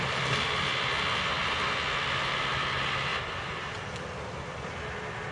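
Engine and hydraulics of a truck-mounted log-loading crane working, with a single knock at the start. Its higher whine and hum drop away about three and a half seconds in, leaving the engine running more quietly.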